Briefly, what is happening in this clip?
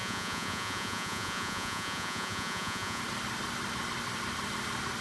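Volkswagen Jetta GLI engine idling steadily, heard faintly and evenly without revving.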